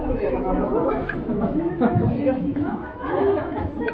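Indistinct chatter: several people talking at once, with no clear words.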